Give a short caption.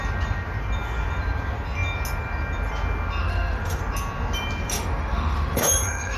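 Metal wind chimes ringing, several tones at different pitches overlapping and dying away over a low rumble.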